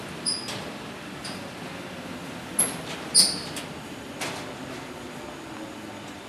S-Bahnhof mit Baustellenstahltreppe Zoom H4n, ProTools
Eichwalde, Germany